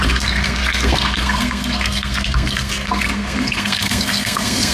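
Tap water running into a stainless steel sink, splashing and trickling unevenly as hands rinse the blood out of a gutted fish held under the stream.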